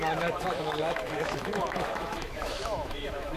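Footsteps on packed snow, a quick series of short steps, with people talking in the background.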